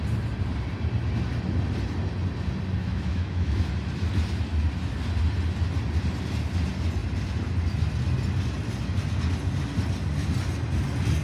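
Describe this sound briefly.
Freight cars of a passing mixed train, autoracks and tank cars, rolling by at close range: a steady, continuous rumble of steel wheels on rail.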